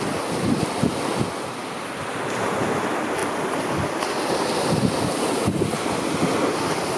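Sea water washing and lapping against shoreline rocks, a steady rush of surf, with wind gusting on the microphone in irregular low rumbles.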